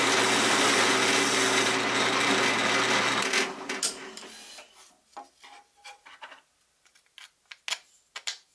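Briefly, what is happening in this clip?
Benchtop drill press motor running while drilling holes in a thin wooden pointer strip.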